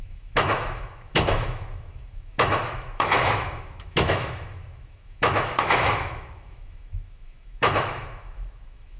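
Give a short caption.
AR-15 rifle gunshots in an indoor range lane: about eleven single shots at uneven spacing, several close pairs among them, each trailing off in a short echo.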